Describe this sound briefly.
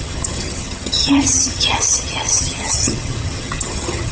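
Soft close-up whispering, too faint to make out words, in two short stretches.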